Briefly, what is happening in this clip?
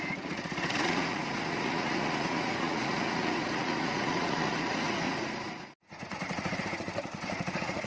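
Small engine running steadily, driving a roller sugarcane juice crusher as cane stalks are fed through.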